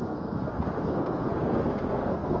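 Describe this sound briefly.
Wind buffeting the microphone and tyre rumble from an electric bicycle riding over a cracked concrete sidewalk, with irregular knocks as the wheels cross cracks and slab joints.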